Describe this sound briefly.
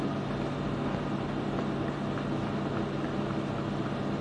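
Steady room hum: an even hiss with a constant low tone underneath.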